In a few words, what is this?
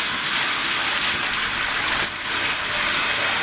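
running water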